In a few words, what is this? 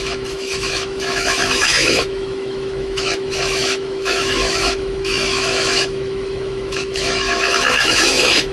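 wood lathe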